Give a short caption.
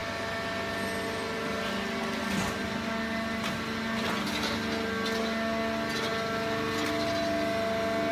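Fully automatic horizontal hydraulic waste-paper baler running, a steady machine hum of several held tones.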